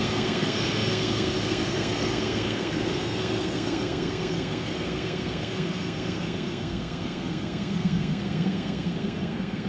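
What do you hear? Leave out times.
Boeing 777-300ER's GE90-115B turbofan engines running at taxi idle with a steady whine as the airliner rolls slowly past.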